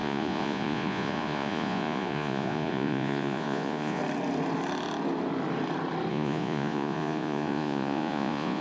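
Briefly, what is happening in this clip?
Several strictly stock dirt-track stock cars racing together: a steady, loud blend of engines whose pitch rises and falls as the cars get on and off the throttle through the turns.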